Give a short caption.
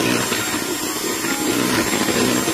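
Electric hand mixer running steadily with its wire beaters whisking egg whites in a plastic bowl, a motor whine.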